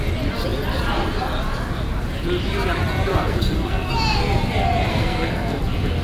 Ln., Sec., Keelung Rd., Da’an Dist. - In the university
In the university
22 February 2016, ~11:00